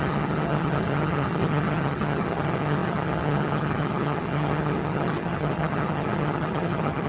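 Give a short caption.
Ford Bronco Warthog prototype driving on the road, its engine and exhaust heard from a car close by, mixed with steady tyre, wind and traffic rumble.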